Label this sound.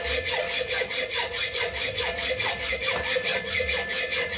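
hacksaw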